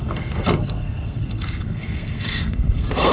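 Toy bubble gun's electric motor and fan whirring for about a second near the end, a loud steady whir with a held hum. Before it, only faint scattered clicks.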